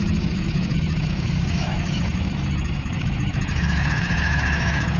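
Spinning fishing reel whirring as a hooked fish is wound in, starting a little past halfway. Under it are a steady high-pitched whine and a low rumble.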